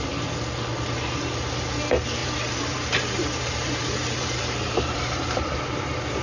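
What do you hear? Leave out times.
Sliced bitter gourd stir-frying in a nonstick pan.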